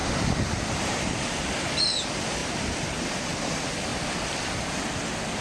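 Surf breaking and washing over shoreline rocks, with wind buffeting the microphone. A brief high, falling chirp sounds about two seconds in.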